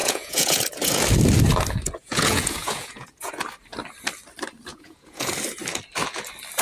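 Shopping bags being handled and pulled out of a car boot: paper and plastic bags rustling and crinkling in irregular bursts, with one heavy thump about one and a half seconds in.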